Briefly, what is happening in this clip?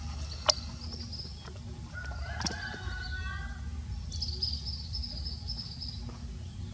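Rural outdoor ambience: birds call now and then.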